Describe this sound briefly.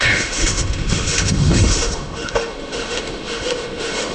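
Bicycle drivetrain running with its chain pulled too tight, all slack taken out, giving a steady mechanical noise while riding.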